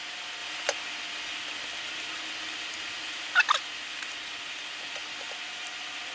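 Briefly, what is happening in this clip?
A few short sizzling crackles from a soldering iron melting flux-cored solder onto wire joints on a tag strip.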